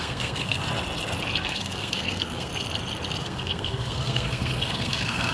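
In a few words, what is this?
water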